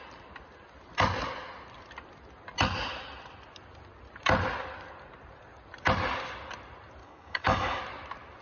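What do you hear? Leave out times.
Axe poll driving a blue plastic felling wedge into the back cut of a standing tree.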